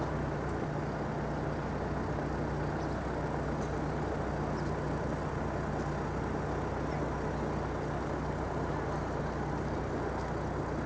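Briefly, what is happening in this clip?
A heavy engine running steadily, a constant low hum under continuous city street noise.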